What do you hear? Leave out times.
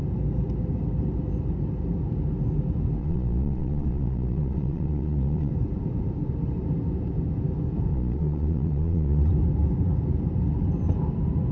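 Airbus A321-200 passenger cabin noise: a steady low rumble of engines and rushing air that holds even throughout.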